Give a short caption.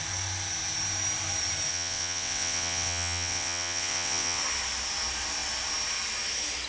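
Align T-Rex 450 V2 electric RC helicopter in flight: a steady high electric-motor whine over the hum of the spinning rotor, shifting as it manoeuvres.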